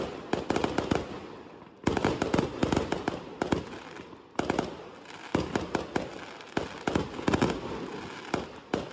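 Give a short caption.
Fireworks display.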